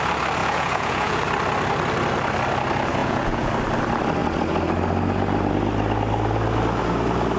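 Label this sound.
diesel truck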